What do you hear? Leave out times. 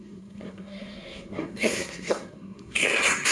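Close-up eating sounds of snails in curry with rice, eaten by hand: a string of short wet mouth noises and chewing.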